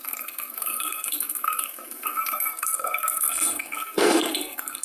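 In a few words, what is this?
coffee drip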